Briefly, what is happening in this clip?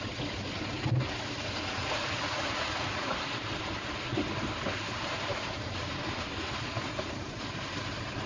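Kitchen cooking sounds.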